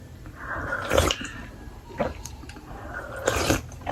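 A person sipping coffee from a mug: faint slurps and swallows, one about a second in and another near the end, with a small click between.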